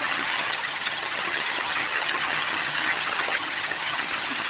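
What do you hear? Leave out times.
Flowing water trickling and splashing steadily, like a small stream, with no birdsong over it.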